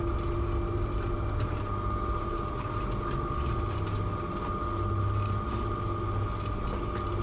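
Portable cement mixer running with a steady motor hum and drum rumble, with occasional light scrapes and clicks as sand is shovelled in.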